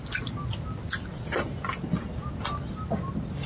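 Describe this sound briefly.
Close-miked chewing of pork and rice: wet mouth clicks and lip smacks scattered irregularly.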